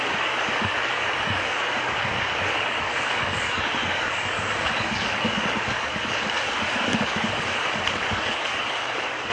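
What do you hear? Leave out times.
Steady rush of water over a shallow river riffle.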